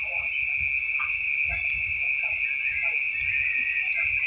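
Background noise with no speech: a steady high-pitched whine, a low rumble and a few faint scattered sounds.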